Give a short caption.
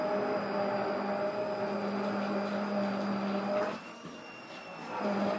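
Hand-held electric immersion blender switched on and running in a steel bowl of body lotion that is beginning to thicken as it cools.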